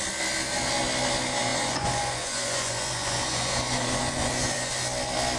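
Electric cut-off saw on a lever-arm stand, its abrasive wheel grinding through a curved steel plate, giving a steady loud grinding noise over the hum of the motor.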